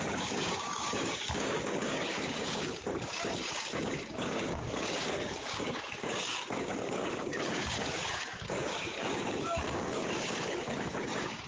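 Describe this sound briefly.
Fireworks display.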